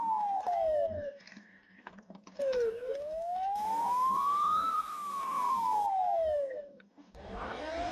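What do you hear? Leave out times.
Emergency alert sounds, three in turn.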